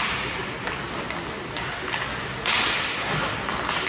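Ice hockey play echoing in an indoor rink: sharp cracks of sticks and puck, one right at the start and a louder one about two and a half seconds in, each followed by a hiss of skate blades scraping the ice, with lighter clicks and taps between.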